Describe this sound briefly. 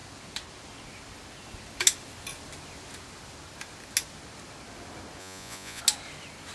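A caulking gun being worked while sealing the edges of a homemade solar panel frame.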